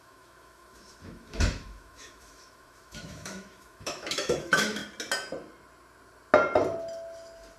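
Kitchenware being handled on a wooden counter: a knock, a run of clattering, then a sharp metallic clank from a stainless steel pot that leaves a ringing tone fading out.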